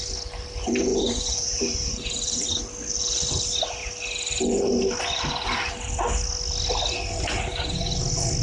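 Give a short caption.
Evening bush chorus of insects chirping in fast, repeated pulses, with frogs calling lower down.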